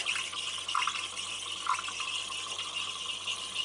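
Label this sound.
steam wand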